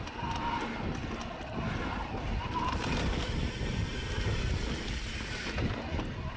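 Wind buffeting the microphone and mountain bike tyres rolling over a dirt singletrack. From about three to five and a half seconds in there is a brighter rustling hiss as ferns brush against the bike.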